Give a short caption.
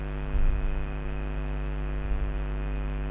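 Steady electrical mains hum in the recording, a buzz of many even tones, with a few soft low bumps.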